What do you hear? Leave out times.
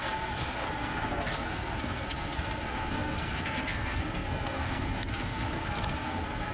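Lemken Heliodor 9 compact disc harrow working dry, cloddy soil: a steady loud rush and rattle of the discs and frame.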